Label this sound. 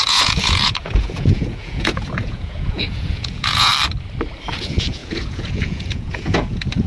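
fishing reel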